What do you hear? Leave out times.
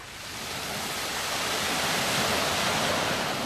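Sea waves surging in and washing up the shore.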